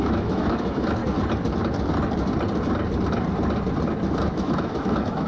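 Arrow suspended roller coaster train rolling slowly out of the station: a steady, loud rumble of wheels on the steel track with rattling and clacking.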